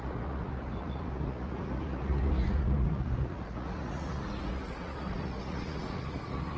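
Busy city-street traffic: a steady wash of passing vehicles on a downtown avenue. A vehicle's low rumble swells to its loudest about two and a half seconds in, then fades back into the traffic.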